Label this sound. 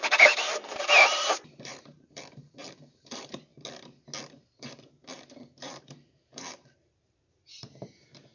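ratchet wrench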